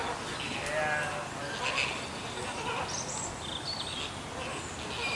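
A flock of flamingos calling, many short nasal honks overlapping one another.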